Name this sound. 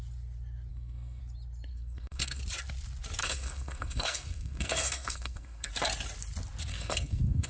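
rake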